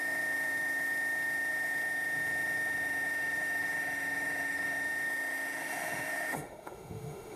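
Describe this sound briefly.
Benchtop mini mill spindle running with a steady high whine while a center drill cuts a starting hole in a brass pulley.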